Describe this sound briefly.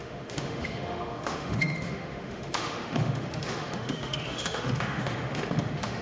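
Badminton rally in a large sports hall: sharp racket-on-shuttlecock hits and footwork on the court, with short high squeaks and a hall echo, over a murmur of voices.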